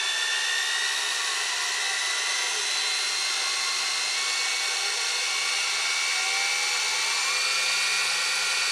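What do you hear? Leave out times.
CYC X1 Pro gen 1 mid-drive motor and its reduction gearbox spinning up with no load.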